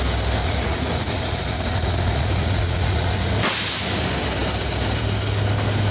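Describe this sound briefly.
WDG4 diesel-electric locomotive pulling a passenger train away, its engine running with a deep steady drone under a steady high whine.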